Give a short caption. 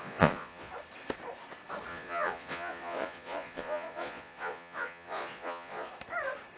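Young vizsla puppies squeaking and whimpering in many short, high calls, several at once, as they jostle to nurse.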